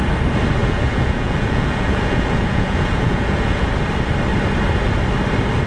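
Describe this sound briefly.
Steady aircraft interior noise of an Airbus A321 on final approach: engine and airflow noise, strongest in the low range, with a faint steady high-pitched hum over it.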